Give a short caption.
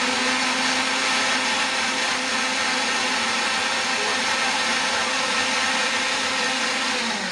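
Countertop blender running at speed, blending chunks of onion with garlic, ginger and water.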